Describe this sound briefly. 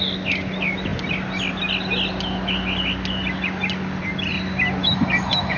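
Small birds chirping and calling over a steady low hum.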